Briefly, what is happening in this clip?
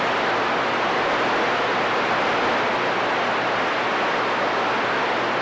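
Steady static hiss from a CB radio receiver between transmissions.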